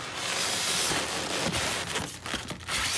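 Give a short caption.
Cardboard box flaps being pulled open and handled.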